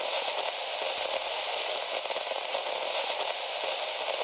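Steady crackling static hiss, like a detuned radio, played as a glitch effect under an end card.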